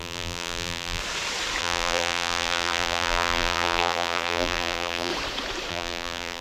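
Bicycle tyres ploughing through shallow floodwater on a road, a steady rushing hiss of spray and wash that swells louder through the middle and eases near the end.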